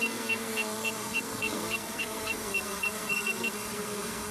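DJI Mini 4 Pro drone hovering low just after takeoff: a steady propeller hum of several tones. Over it runs a rapid series of short high beeps, about three to four a second, that stops near the end.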